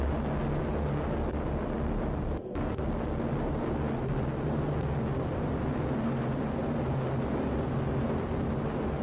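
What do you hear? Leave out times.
Loud, dense ambient drone.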